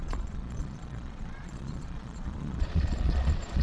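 Low, uneven rumble of a recumbent trike rolling slowly along a paved path, heard on a handlebar camera, with a sharp click about a third of a second in.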